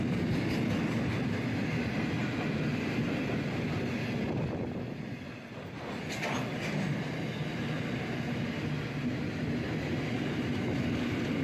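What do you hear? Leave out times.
A train running on the rails: a loud, steady rumble of wheels and running gear.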